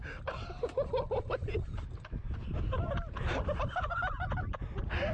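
Indistinct excited voices of men, with yelling and laughter, over a steady low rumble.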